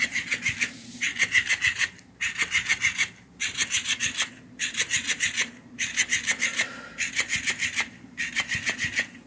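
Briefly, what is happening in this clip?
Rechargeable robotic fish cat toy flopping its tail.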